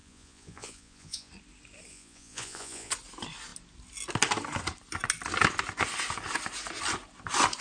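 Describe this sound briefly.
Hands handling the unpacked parts and their packaging. A few light clicks and taps come first.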